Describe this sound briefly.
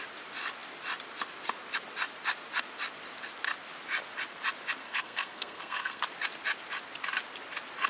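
A knife blade shaving thin curls down a wooden stick to make a feather stick for fire-lighting.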